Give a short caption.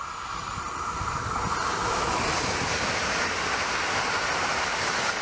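Newag Impuls electric multiple unit passing at speed.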